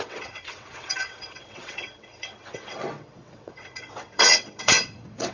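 Steel traps and their chains clinking and jingling as they are handled, with two louder short scraping bursts near the end.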